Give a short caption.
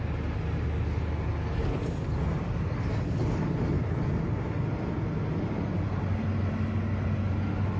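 Engine and road noise of a vehicle driving, heard from inside the cab: a steady low hum.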